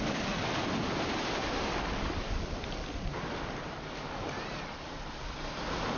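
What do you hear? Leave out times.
Small sea waves breaking and washing up a pebble beach.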